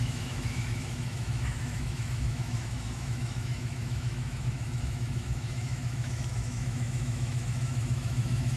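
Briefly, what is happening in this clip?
A 1972 Dodge Dart's engine idling with a steady low rumble.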